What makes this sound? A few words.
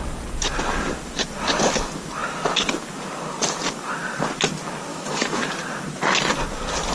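footsteps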